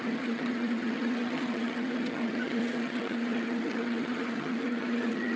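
Steady drone of running kitchen machinery with a constant low hum.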